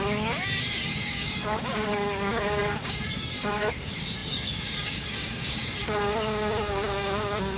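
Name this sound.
honey bee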